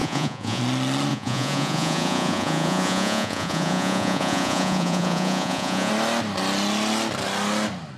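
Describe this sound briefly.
A hot rod doing a burnout: its engine is held at high revs.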